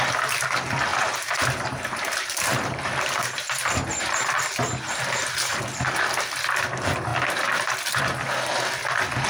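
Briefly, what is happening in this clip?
Hands scrubbing and squeezing wet beans in a bowl of water, with irregular sloshing and squelching strokes that rub the skins off the beans.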